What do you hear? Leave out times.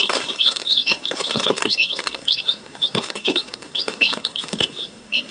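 A brood of day-old chicks peeping constantly, many short high-pitched peeps overlapping with no pause.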